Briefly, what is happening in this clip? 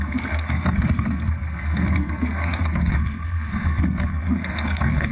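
Water rushing along the hull of a double scull under way, with wind buffeting the boat-mounted camera's microphone as a steady low rumble.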